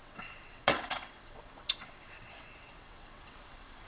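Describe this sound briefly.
Close-up eating sounds of steamed gooseneck barnacles: chewing, with sharp clicks and cracks of shell being pulled apart by hand.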